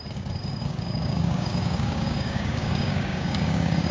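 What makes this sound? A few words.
motorcycle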